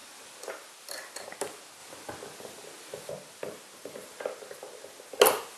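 Stop collar on a pocket-hole drill bit being tightened with a hex key: faint scattered metallic clicks and ticks, with one sharper click about five seconds in.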